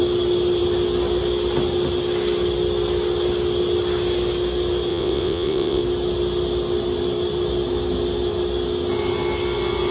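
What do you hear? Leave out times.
Table saw running steadily.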